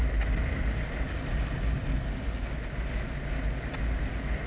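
Airflow buffeting the microphone of a camera on a paraglider in flight: a steady low rumble that rises and falls with the gusts.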